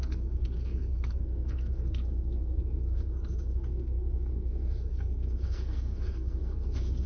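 A man biting into and chewing a steak, egg and cheese bagel sandwich, with faint, irregular clicks of chewing over a steady low hum.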